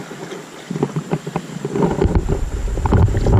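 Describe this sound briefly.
Paddle dipping and water splashing and lapping against an inflatable raft, with scattered small knocks.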